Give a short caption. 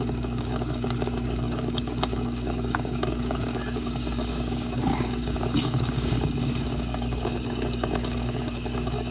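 Water rushing steadily into a dishwasher's plastic tub as it fills through a newly replaced water inlet valve, with a steady low hum underneath; the sign that the new valve is opening and admitting water.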